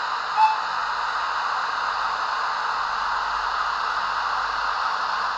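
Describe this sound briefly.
Märklin H0 model of a DB class 150 electric locomotive rolling slowly past, its sound decoder playing a steady hissing electric-locomotive running sound through the model's small speaker.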